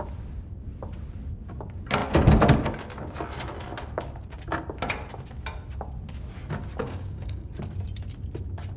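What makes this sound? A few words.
door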